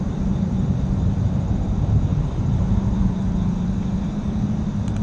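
Steady low rumble with a low hum running under it, and a few faint ticks near the end.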